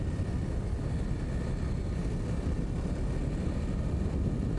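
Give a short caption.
Dirt bike engine running on a trail ride, its note rising and falling with the throttle.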